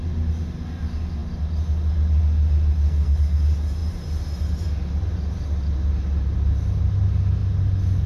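Diesel engine of a large log-handling forklift running with a deep, steady rumble as it drives, a little louder between about two and four seconds in.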